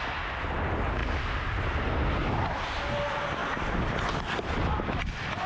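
Ice hockey heard from a helmet-mounted action camera: skate blades scraping and carving on the ice and air rushing over the microphone as a steady low rumble, with several sharp clicks of sticks and puck.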